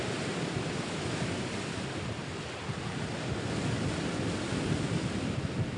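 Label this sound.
ocean waves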